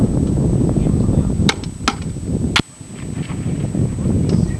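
Four sharp cracks of gunfire, three close together past the middle and one near the end, over heavy wind buffeting on the microphone.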